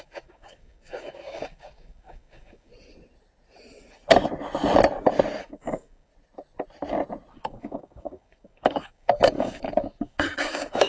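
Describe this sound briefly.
Handling noises.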